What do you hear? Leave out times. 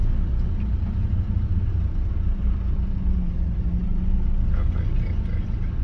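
A vehicle's engine idling while stopped, heard from inside its cab as a steady low rumble, with faint voices in the background.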